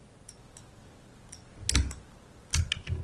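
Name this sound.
computer mouse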